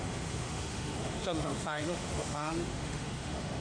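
A man speaking Khmer in short phrases over a steady low background rumble.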